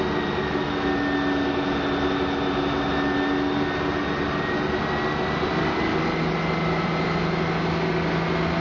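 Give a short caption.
Submarine diesel engine running loud and steady in the engine room.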